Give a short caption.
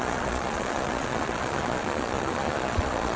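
Shallow mountain stream rushing steadily over and around a logjam of fallen trees, with a few brief low thumps.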